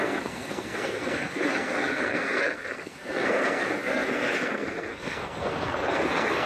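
A steady scraping rush of edges sliding and carving over packed snow, mixed with wind buffeting the microphone. The sound swells and eases with the turns and drops briefly just before three seconds in.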